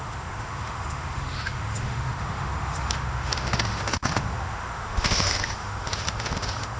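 Northern cardinal bathing in a birdbath, fluttering its wings and splashing the water in two short spells, the second longer, over a steady low rumble. A few short high bird chips come in between.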